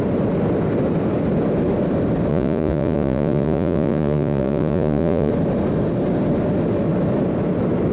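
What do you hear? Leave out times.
Steady cabin noise inside a Boeing 777 airliner: an even rush of engine and airflow noise that holds at one level.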